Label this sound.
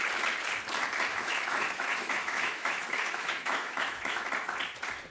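audience applause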